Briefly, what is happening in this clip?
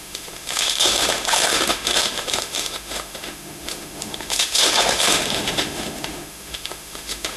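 Shiny wrappers of Panini Status basketball card packs crinkling and tearing as packs are ripped open one after another.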